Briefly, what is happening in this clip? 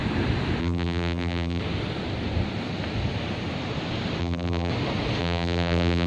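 Steady wash of ocean surf breaking against the rocky shore below, mixed with wind gusting on the microphone.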